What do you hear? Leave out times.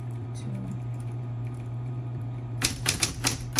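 Smith-Corona Coronet Electric 12 electric typewriter with its motor humming steadily. A few separate clicks come early on.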